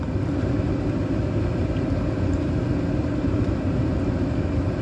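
Steady rushing roar from the gas stovetop, where a burner heats a steamer pot of boiling water.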